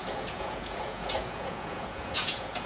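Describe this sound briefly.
Close-up eating sounds: fingers working rice and curry on metal plates, and small wet clicks from mouths chewing.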